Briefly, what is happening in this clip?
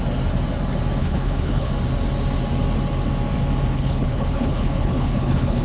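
TIG (gas tungsten arc) welding arc burning with a steady hum while filler wire is fed into the root of an open V-groove joint in 3/8-inch plate.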